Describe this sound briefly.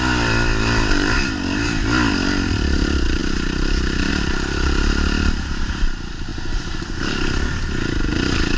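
Off-road dirt bike engine revving up and down without a break as the bike is ridden hard over rough ground, with scattered knocks and clatter.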